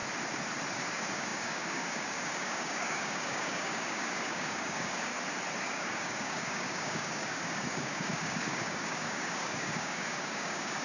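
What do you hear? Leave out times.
Ocean surf breaking and washing up a beach: a steady rushing wash of waves.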